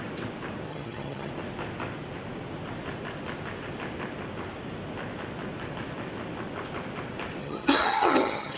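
Chalk tapping on a blackboard as short dashes are drawn: many small, irregular clicks. A man coughs near the end.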